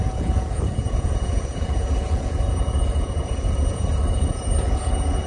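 Two-stroke EMD 645 diesel engine of an M62M locomotive running with a low rumble as the locomotive pulls away with a train of coal wagons.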